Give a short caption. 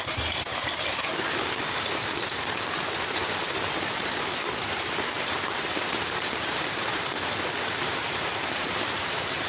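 Heavy rain falling steadily as a dense, even hiss.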